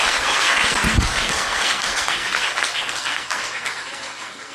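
A small audience applauding, the clapping thinning out and fading away toward the end. A single low thump cuts through about a second in.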